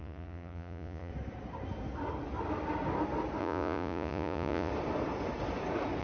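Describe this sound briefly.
Barcelona Metro Line 1 series 6000 train passing close by, with wheels clattering over the track and a motor whine that rises in pitch as it starts off.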